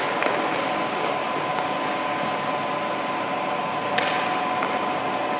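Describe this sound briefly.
A steady background hum with a faint high tone, and a few short scrapes of a hockey goalie's skates on the ice.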